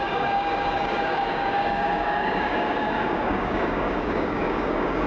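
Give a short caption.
Subway train running in the station.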